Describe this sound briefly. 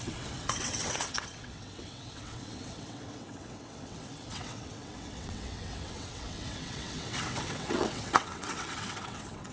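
Team Associated SC28 1/28-scale RC short-course truck driving on concrete.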